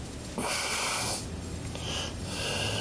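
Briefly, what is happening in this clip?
Breathing close to the microphone.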